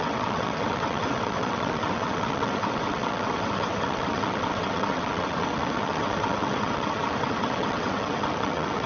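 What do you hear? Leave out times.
Volvo D13 inline-six diesel engine idling steadily on a test stand.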